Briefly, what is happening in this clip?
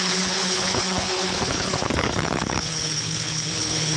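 S500 quadcopter's electric motors and propellers, heard from a camera on board.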